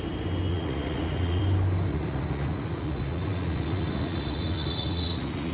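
Suzuki Access scooter's freshly rebuilt single-cylinder four-stroke engine running steadily, a low even hum with a thin high whine over it.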